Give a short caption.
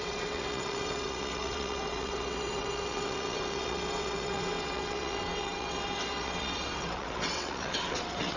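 Hawker Siddeley H5 subway car heard from on board while running between stations: a steady whine of many tones over the rumble of the wheels on the rail.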